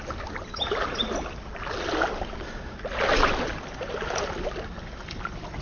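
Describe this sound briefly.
Creek water splashing and sloshing now and then in short, irregular bouts.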